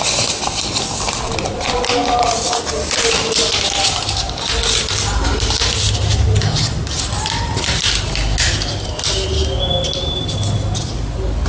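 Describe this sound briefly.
A sheet of white paper being folded and creased by hand into an origami crane: irregular crackles, rustles and sharp creasing clicks as the layered folds are pressed flat.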